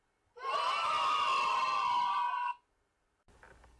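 A group of children cheering and shouting together for about two seconds, starting about half a second in.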